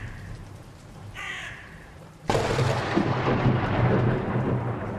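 A crow caws twice over faint rain, then a sudden crash of thunder about two and a half seconds in rumbles on over steady rain.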